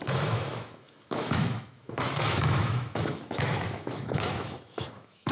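Basketballs bouncing on a hard indoor court floor: several separate thuds, each ringing out in the gym's echo.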